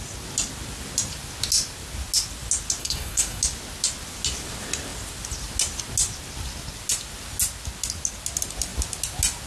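Small polished tumbled crystal stones clicked and tapped together between the fingertips: sharp, irregular clicks that come faster near the end.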